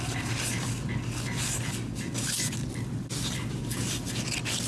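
1991 Topps cardboard baseball cards being thumbed through and slid off a stack one by one: soft, irregular rubbing and flicking of card edges over a faint steady low hum.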